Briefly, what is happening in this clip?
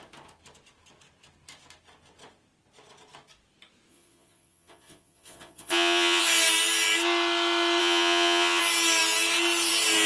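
Small rotary tool with a cut-off disc running at high speed in a steady whine, with stretches of grinding hiss as the disc cuts through expanded stainless steel mesh.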